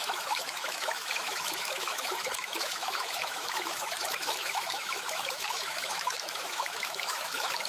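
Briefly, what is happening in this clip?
Shallow creek water running over rocks: a steady, unbroken rush of many small splashes.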